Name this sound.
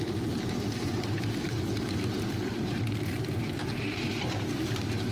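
sugarcane crusher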